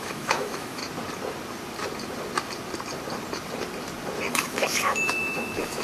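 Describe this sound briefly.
Close-miked eating: chewing and smacking on barbecued pork steak and rice, with sharp mouth clicks and small bites scattered throughout.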